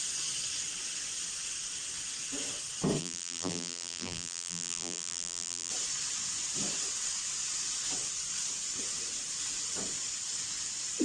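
Boiled diced potatoes sizzling with a steady hiss in hot oil and fried spices in a frying pan. A silicone spatula stirs them, with short scrapes and knocks against the pan every second or so.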